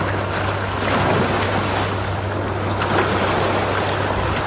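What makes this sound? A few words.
lake waves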